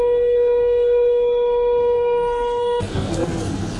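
A conch shell (shankh) blown in one long, steady note, marking the ceremonial opening; it cuts off abruptly about three seconds in, giving way to the noise of the hall.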